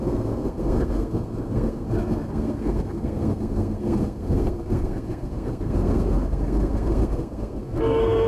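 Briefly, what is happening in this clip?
Steady engine and road rumble of a moving car.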